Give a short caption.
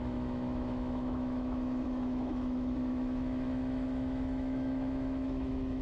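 Yamaha XSR125's single-cylinder four-stroke engine running at steady cruising revs under way.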